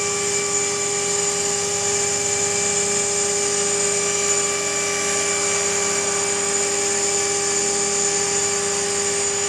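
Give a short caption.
Align T-REX 500 electric RC helicopter hovering: the steady whine of its brushless motor and drive gears with the spinning rotor, holding an even pitch.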